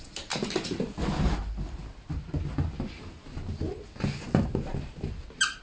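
A Chinese Crested dog moving about: an irregular patter of paws and claws with rustling, and a brief high-pitched squeak about five and a half seconds in.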